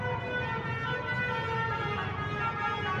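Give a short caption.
A bus's 'telolet' multi-tone air horn playing a tune of held notes that step from pitch to pitch, loud and without a break.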